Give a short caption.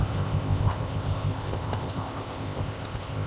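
Sea waves washing in and swirling, a steady rush of water.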